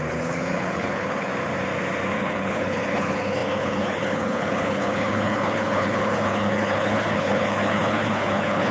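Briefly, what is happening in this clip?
Case IH MX240 tractor's six-cylinder diesel engine running steadily under heavy load as it pulls a single-furrow plough deep through the soil.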